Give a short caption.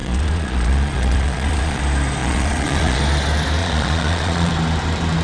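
Diesel train engine running with a low, steady throb as a ScotRail diesel multiple unit moves past.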